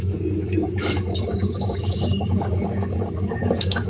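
Steady low background hum with a few faint clicks of a knife blade on the stone counter as it cuts through rolled dough.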